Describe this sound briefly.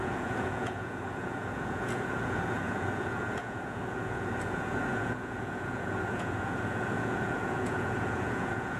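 Steady industrial machinery hum in a factory bay, carrying a persistent high whine.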